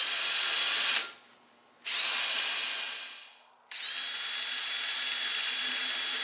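Cordless drill boring a pilot hole for a sling swivel stud into a rifle stock with a home-ground pilot cutter. It goes in three runs: a short burst of about a second, a second burst that winds down slowly, then a steady longer run from about three and a half seconds in.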